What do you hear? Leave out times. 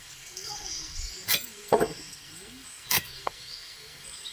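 Irregular sharp knocks and taps as vegetables are cut on an upright curved floor blade (aruvamanai) and the pieces drop into an aluminium plate. Birds chirp in the background.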